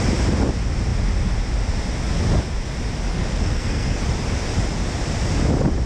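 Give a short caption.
Wind buffeting the microphone over the rush of breaking surf in heavy, storm-driven swell: a loud, steady noise with no pauses.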